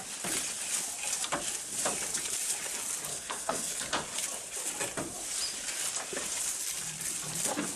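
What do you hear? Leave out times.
Several goats eating long green grass leaves from a trough: irregular crisp crunching and tearing as they chew, with the dry rustle of the leaf blades being pulled and shaken.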